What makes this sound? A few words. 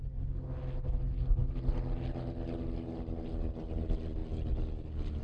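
propeller aircraft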